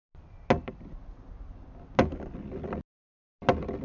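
Balls set down one after another on a wooden track beam, each landing with a sharp knock on the wood: four knocks over a faint rustle, in short clips broken by cuts to dead silence.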